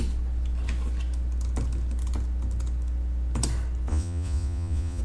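Computer keyboard being typed on in scattered, irregular keystrokes, with one louder click a little past the middle, over a steady low electrical hum.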